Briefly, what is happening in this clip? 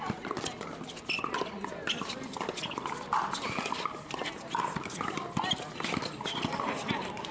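Pickleball paddles popping against hard plastic balls in rallies on several courts at once, sharp pops coming irregularly throughout, over a steady hubbub of players and onlookers talking.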